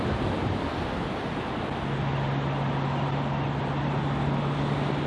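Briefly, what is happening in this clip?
Heavy truck and trailer driving along the highway: a steady engine drone and tyre noise as it approaches.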